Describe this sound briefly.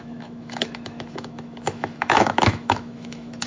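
Snap-on lid of a small clear plastic deli cup being worked and pried off by hand: a sharp click.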